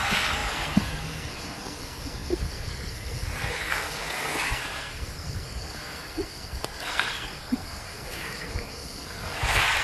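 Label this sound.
waves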